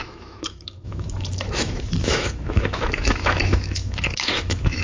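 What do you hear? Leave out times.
Close-miked eating of king crab meat: a wooden spoon scrapes and scoops in the crab's shell, between wet chewing and mouth sounds.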